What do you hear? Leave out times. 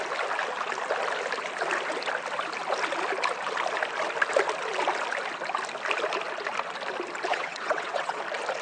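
Running water of a stream, a steady babbling rush.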